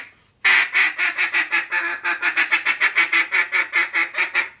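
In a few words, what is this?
duck call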